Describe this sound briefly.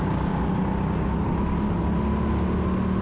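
Go-kart driving hard, its drive note climbing steadily along each straight and dropping back at the corners, several times over.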